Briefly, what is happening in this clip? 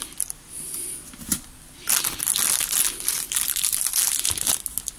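Thin clear plastic bag crinkling as it is handled and pulled open, in irregular bursts of crackling with a couple of short lulls.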